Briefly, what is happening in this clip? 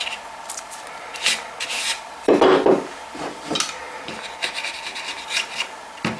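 Hand planes shaving wood in irregular strokes, mostly short with a few longer passes: cleaning the assembled bridle joint flush.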